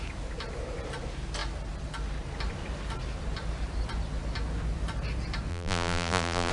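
Clock ticking steadily, about two ticks a second, over a low hum. A rush of noise comes in about five and a half seconds in.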